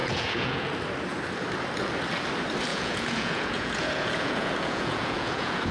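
Ice hockey play in an indoor rink: a steady wash of skates and rink noise, with a sharp crack about a third of a second in and a low thump near the end.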